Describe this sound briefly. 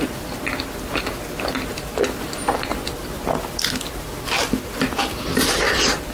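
Close-miked chewing of a macaron: a steady run of small mouth clicks and soft crunches, some louder than others.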